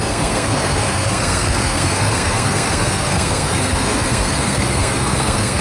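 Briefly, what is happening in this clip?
Stream water rushing steadily over a low stone weir.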